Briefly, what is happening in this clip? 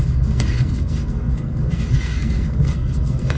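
Plastic oil filter housing cap on a 3rd-gen Toyota Tacoma being screwed back into its housing by hand, with irregular small clicks and scraping rubs as the threads turn.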